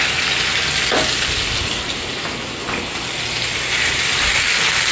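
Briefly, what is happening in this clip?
Raw chicken breast strips sizzling as they are laid into a hot frying pan.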